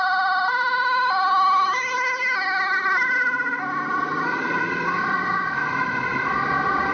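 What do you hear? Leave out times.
Ambulance two-tone siren alternating between a high and a low note.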